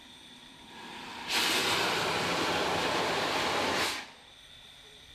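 Saxon IV K narrow-gauge steam locomotive standing still and venting steam low down beside its wheels: a loud hiss that swells for about half a second, holds steady for some two and a half seconds, then cuts off sharply.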